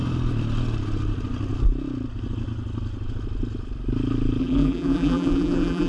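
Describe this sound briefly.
WPB 160R pit bike's 160cc four-stroke single-cylinder engine running under load on a dirt track, its pitch climbing and falling as the throttle is opened and shut, with brief drops a few times where it comes off the gas. Clattering and scraping from the bike over the rough ground runs underneath.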